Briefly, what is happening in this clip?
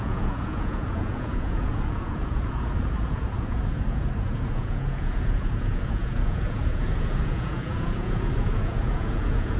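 Steady low rumble of city traffic.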